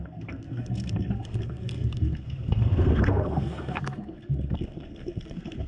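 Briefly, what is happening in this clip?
Muffled water noise picked up by a camera underwater: a low gurgling rush that surges loud several times between quieter stretches, with a few faint clicks.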